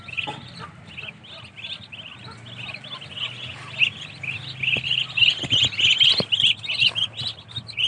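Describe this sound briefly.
A group of ducklings peeping continuously: a dense chorus of short, high-pitched peeps overlapping one another.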